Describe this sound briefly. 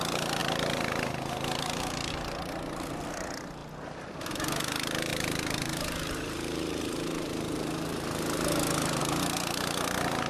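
Rallycarts' small engines running and revving as the karts drive past close by, the pitch rising and falling with each pass.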